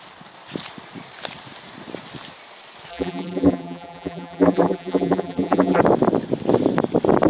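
Wind buffeting a handheld camera's microphone in loud, irregular gusts that set in about three seconds in, over light footsteps on sand earlier on.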